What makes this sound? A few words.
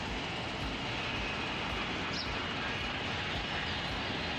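ambience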